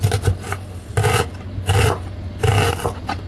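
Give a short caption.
Santoku-style knife dicing onion on a wooden cutting board.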